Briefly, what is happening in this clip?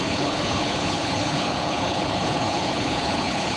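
Class 40 diesel-electric locomotive's English Electric 16-cylinder engine running under way, heard from inside the cab as a loud, steady drone.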